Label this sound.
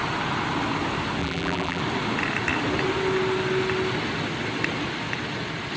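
road traffic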